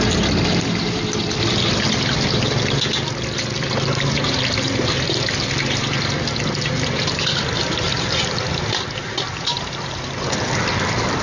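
An egg sizzling in hot oil in a steel wok, with many small pops, and the metal ladle and spatula scraping and clinking against the wok as the egg is broken up and stirred.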